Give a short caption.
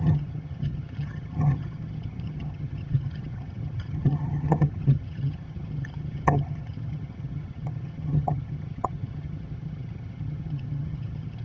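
Sea kayak under paddle on open water: a steady rush of water and wind noise, broken by irregular splashes and knocks from paddle strokes and water slapping the hull.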